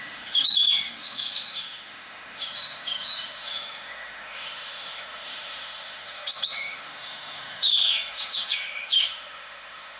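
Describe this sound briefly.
European robin singing.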